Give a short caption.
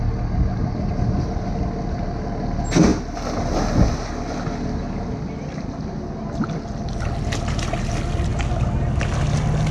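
Splashing from a person swimming in a pool, over a steady low rumble and faint hum.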